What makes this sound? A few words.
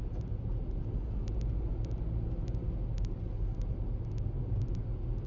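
car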